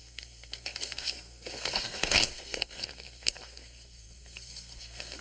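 A paper letter rustling and crinkling as it is handled and opened, loudest about two seconds in, followed by a few faint clicks.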